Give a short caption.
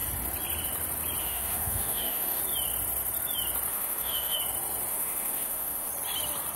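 Crickets and other insects at dusk, a steady high-pitched trill.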